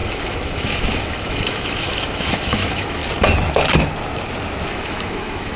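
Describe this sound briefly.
Plastic packing bags crinkling and a cardboard box rustling as plastic-wrapped parts are handled and lifted out.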